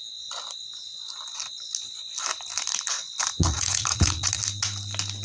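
Foil anti-static packet crinkling and crackling as it is handled and worked open, faint at first and growing denser and louder. About two-thirds of the way through a thump comes and a low steady hum sets in under the crackling.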